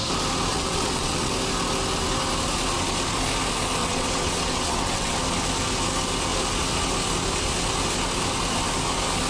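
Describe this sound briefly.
Pasta-making plant machinery running: the steady hum and whir of the macaroni extruder and its cutter.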